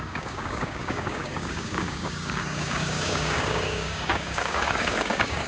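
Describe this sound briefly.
Motorcycle engines running at road speed, with wind rushing over the microphone.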